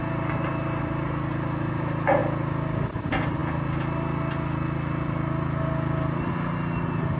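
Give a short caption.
The small engine of a self-propelled drive-over grain hopper runs steadily while the machine manoeuvres on its hydraulics, with a few tones that waver in pitch.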